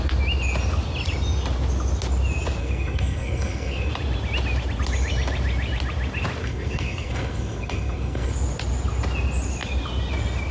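Soft taps about once a second, hands striking the opposite knees while marching in place, with faint birdsong chirping in the background.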